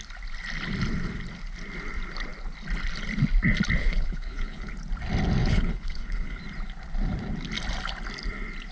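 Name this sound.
water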